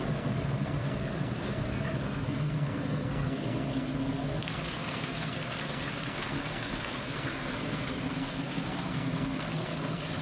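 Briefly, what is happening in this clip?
Restaurant kitchen noise: a steady hum of running equipment under a continuous rushing, water-like sound.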